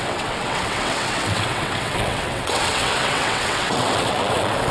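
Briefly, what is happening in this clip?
Hockey skate blades scraping and carving the ice, with wind rushing over the microphone of a skating player's camera: a loud rushing noise that swells and falls several times.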